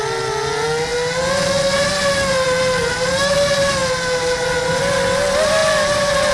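Motor and propeller of a small RC aircraft, heard through its onboard camera: a steady whine whose pitch sags at first, then wanders slowly up and down with the throttle.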